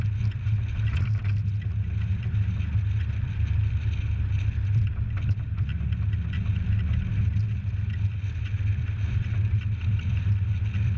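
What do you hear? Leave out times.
Suzuki Samurai 4x4 driving on a road: a steady, loud low engine-and-road rumble with a hiss of wind and tyre noise above it, muffled through a sealed GoPro case.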